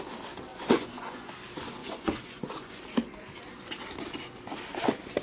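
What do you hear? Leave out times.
Rigid card presentation box being handled and opened. Short knocks, taps and light scrapes come at irregular intervals as the lid and folding flaps are lifted and set down.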